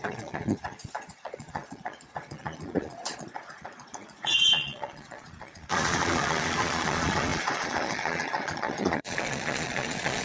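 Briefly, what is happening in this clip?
A few short bird calls.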